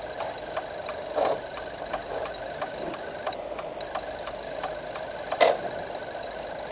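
Car turn-signal relay ticking evenly inside the cabin over the engine running at a slow crawl in low gear, with two louder knocks, about a second in and about five seconds in.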